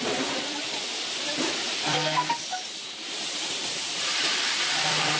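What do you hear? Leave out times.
Deli CNC MC-series four-axis profile machining center running a machining cycle: a steady hissing rush from the spindle at work.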